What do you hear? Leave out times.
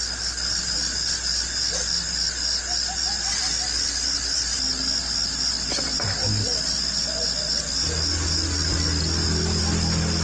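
Insect chirping in a fast, even, high-pitched pulse that keeps going without a break, over a steady low hum.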